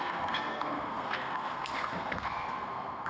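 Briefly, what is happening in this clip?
Table tennis ball clicking off bats and the table in an irregular run of sharp ticks, mixed with ball clicks from play at another table.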